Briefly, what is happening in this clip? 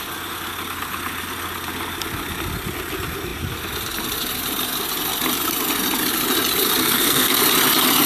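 Garden-scale model steam-outline locomotives running over the track with a mechanical rattle, louder as each one draws near.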